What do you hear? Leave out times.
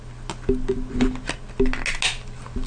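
Plastic Blu-ray case being opened and handled.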